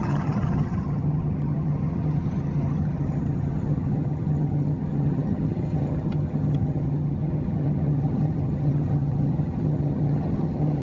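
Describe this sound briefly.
A car's engine and tyre noise while climbing a mountain road, the engine note drifting up and down.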